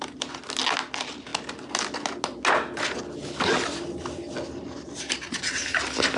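Paper pages of a spiral-bound planner being turned and handled: irregular rustling with soft clicks, the sharpest about two and a half seconds in.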